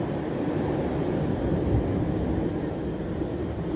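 Steady low rumble of wind buffeting the microphone at the seashore, with no distinct strokes or clicks.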